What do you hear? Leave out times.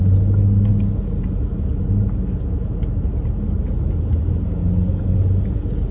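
Steady low rumble of a car's idling engine heard inside the cabin, with a few faint clicks.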